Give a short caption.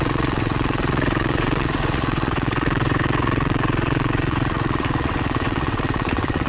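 Dirt bike engine running steadily at low, even revs, with little rise or fall in pitch.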